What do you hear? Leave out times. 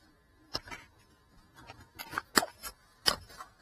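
A small indoor FPV whoop drone knocking and clattering as it crashes and tumbles near the floor.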